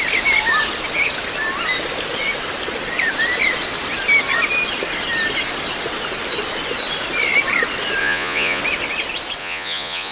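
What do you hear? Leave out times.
Many small birds chirping and twittering over a steady outdoor hiss.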